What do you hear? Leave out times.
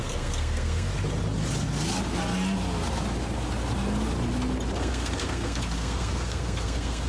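Toyota Hilux LN106's diesel engine running as the pickup wades forward through shallow river water, heard from its open bed, with a steady low rumble.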